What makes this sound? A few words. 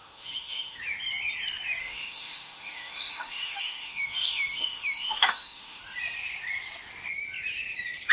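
frying food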